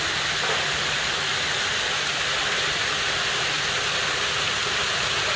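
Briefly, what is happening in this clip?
Water jets of a large public fountain splashing into the basin.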